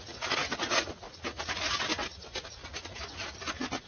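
Rough scraping strokes of a tile-setting tool worked against mortar and tile: two longer strokes in the first half, then several shorter scrapes.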